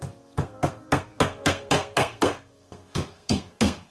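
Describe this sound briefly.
Claw hammer nailing a bookshelf's thin hardboard back panel in place.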